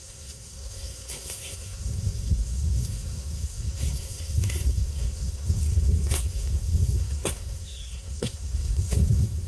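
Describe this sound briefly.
A spade driven repeatedly into grassy soil and roots: sharp chops and knocks at irregular intervals.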